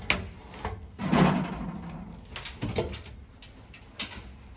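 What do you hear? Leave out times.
Hands pushing and working a 1963 Ford Falcon's window glass loose in its body opening: scuffing and rubbing with several sharp knocks and clicks.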